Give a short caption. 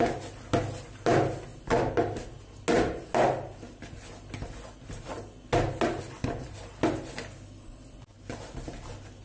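Soft börek dough being kneaded by hand in a plastic mixing bowl.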